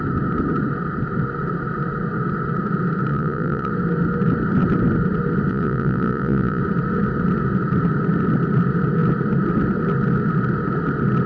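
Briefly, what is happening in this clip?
Bicycle disc brakes dragging through a steep descent: semi-metallic pads giving their familiar rushing squeal against a Centerlock-mounted rotor, carried loud through the camera mount, over the rumble of the tyres on the road.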